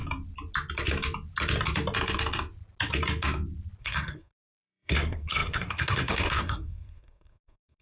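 Typing on a computer keyboard: quick runs of keystrokes with a short pause about halfway, dying away shortly before the end.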